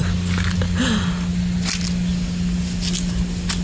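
Raspberry leaves and canes rustling, with a few sharp clicks, as hands and the camera push in among the plants. A steady low hum runs underneath.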